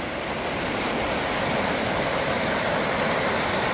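Shallow creek rushing over rocks: a steady wash of water that builds up over about the first second and then holds.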